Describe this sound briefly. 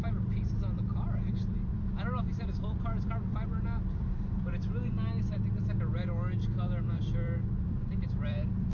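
Dodge Charger engine running, heard from inside the car.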